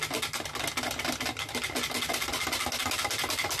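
Wire whisk beating batter in a plastic measuring jug: a fast, even run of clicks and light sloshing as the wires strike the jug's sides while the cocoa and red colouring are mixed into the rice-and-tapioca-flour coconut-milk batter.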